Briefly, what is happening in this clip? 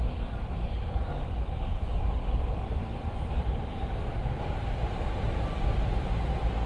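A train running along the elevated railway viaduct beside the street, a steady, loud, deep rumble.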